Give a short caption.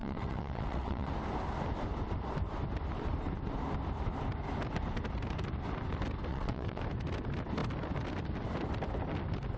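Passenger train running at speed, heard from inside the carriage: a steady loud rumble of wheels on the rails with wind buffeting the phone's microphone.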